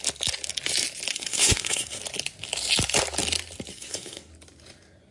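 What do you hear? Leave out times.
Foil wrapper of an Upper Deck hockey card pack being torn open and crinkled by hand.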